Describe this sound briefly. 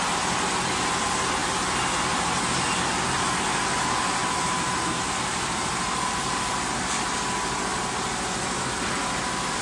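Seven-head Richpeace automatic sewing machine stitching: a steady mechanical hum with a fast, even chatter of the needle heads and a faint steady whine.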